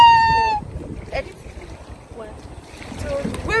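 A woman's long, high vocal cry, one held note falling slightly, ending under a second in; then a quieter stretch with a low rumble and faint voices, and chatter resuming near the end.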